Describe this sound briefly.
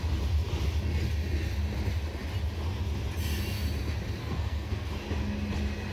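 Loaded coal hopper cars of a long freight train rolling past close by: a steady, heavy rumble of steel wheels on rail.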